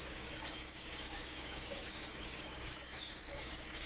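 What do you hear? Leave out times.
Hot oil sizzling as balls of urad dal batter deep-fry, a steady high hiss with scattered small crackles.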